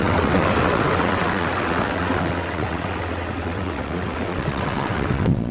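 Churning, swirling tidal water rushing along a moving sailing yacht's hull, with wind buffeting the microphone and the low, steady hum of the yacht's engine underneath. About five and a half seconds in, the sound cuts abruptly to a quieter, thinner background.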